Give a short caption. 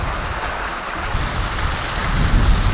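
Wind buffeting the microphone over a steady rush of creek water.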